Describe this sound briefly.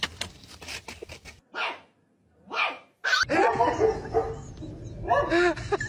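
A dog making a rapid run of short barks and whining calls, each call rising and falling in pitch.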